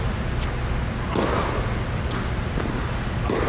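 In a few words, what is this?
tennis racket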